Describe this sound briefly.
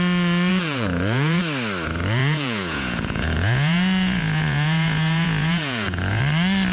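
Two-stroke chainsaw started and run up.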